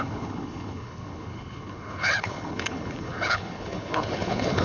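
Canada geese honking in scattered short calls as a flock comes in to land. Two sharp clicks come a little past the middle.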